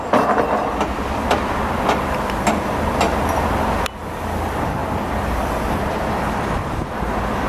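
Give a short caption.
Heavy diesel truck machinery running steadily, with scattered clicks and knocks over a deep engine rumble; the sound shifts abruptly a few times as shots change.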